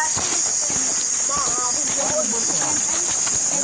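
A steady, high chorus of crickets, with footsteps on the ground and scattered brief voices from people walking.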